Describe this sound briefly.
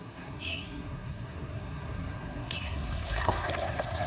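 Plastic packaging of an instant tteokbokki cup crinkling and crackling with many sharp clicks as it is opened and the bag of rice cakes is handled.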